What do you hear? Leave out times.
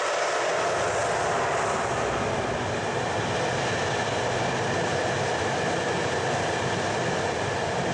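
Passenger train of Intercity-livery coaches running past on an electrified line: a steady rumble of wheels on the rails that holds while the coaches go by.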